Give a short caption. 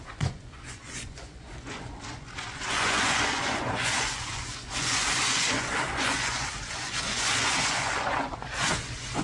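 A wet cleaning paste being worked by hand.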